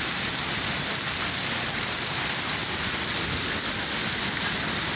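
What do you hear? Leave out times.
Heavy rain falling steadily on hard ground, a constant hiss with no break.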